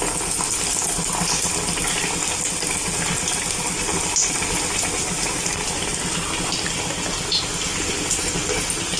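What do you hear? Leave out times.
Green gram vadas deep-frying in hot oil: a steady sizzle of bubbling oil, with a couple of brief louder spurts of hissing and a few small clicks.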